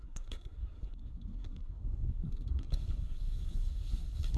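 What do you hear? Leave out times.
BMX bike rolling on a concrete skatepark, with a steady low rumble, the rear hub ratcheting, and scattered sharp clicks and knocks.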